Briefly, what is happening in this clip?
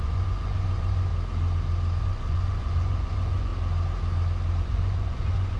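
A charter boat's engine running steadily under way, a low, even drone.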